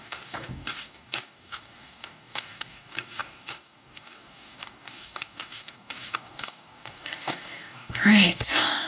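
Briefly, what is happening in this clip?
A deck of oracle cards being shuffled by hand: an irregular run of soft, sharp card clicks and snaps as the cards slip against one another.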